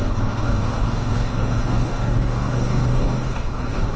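Royal Enfield Super Meteor 650's 648 cc parallel-twin engine running steadily under way. The note eases off about three and a half seconds in.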